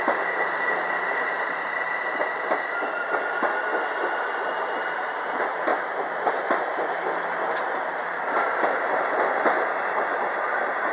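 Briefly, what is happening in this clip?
Toronto Rocket subway train at a station.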